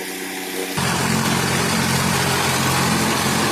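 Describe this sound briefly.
Mahindra Yuvo tractor's diesel engine working under load while pulling a rotavator through dry soil, the engine note joined by the hiss and clatter of the tilling.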